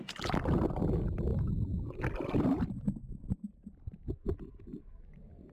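Water splashing and gurgling close to a kayak for about three seconds, then quieter, with a few short knocks and taps.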